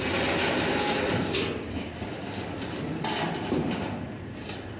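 A few sharp metallic knocks and clanks from work on the arched steel roof sheets of a self-supporting shed, the loudest about three seconds in with a short ring after it, over a steady background of wind and site noise.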